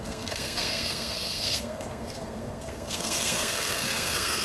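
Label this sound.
clay scraping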